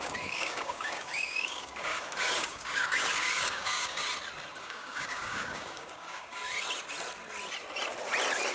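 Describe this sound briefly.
Electric radio-controlled rally cars driving hard over a gravel and dirt track: the motors whine, rising in pitch as the cars accelerate, over the scrabbling of tyres on loose gravel. The sound swells and fades as cars pass.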